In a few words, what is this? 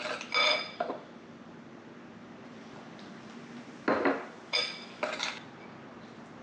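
spoon on bowl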